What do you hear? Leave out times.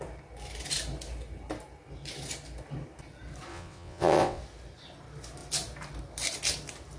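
Food preparation by hand over a steel bowl in a sink: a kitchen knife working vegetables and hands handling fresh greens.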